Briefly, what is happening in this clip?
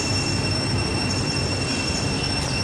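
Steady outdoor background noise.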